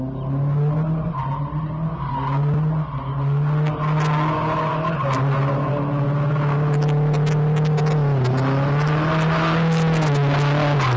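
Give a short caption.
Drift car sliding sideways with its engine held at high revs and its tyres screeching.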